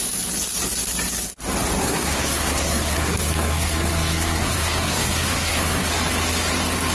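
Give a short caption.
Chopped garlic and onion sizzling in hot oil in a frying pan while being stirred with a wooden spoon, a steady frying hiss.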